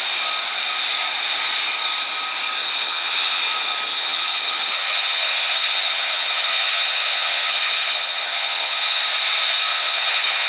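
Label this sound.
jet engine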